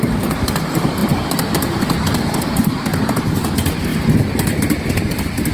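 Steam-hauled miniature railway train riding along, heard from on board: a steady low rumble of the wheels on the track with frequent sharp clicks.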